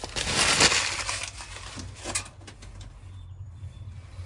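Plastic bubble wrap around a potted cactus crinkling and rustling as it is handled, loudest in the first second, then a few scattered crackles.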